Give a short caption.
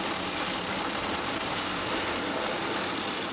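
Automatic car wash heard from inside the car: rotating polyethylene brushes and water spray scrubbing over the bodywork and rear window.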